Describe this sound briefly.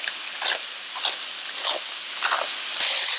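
Peeled shrimp sizzling in hot fat in a stainless steel frying pan.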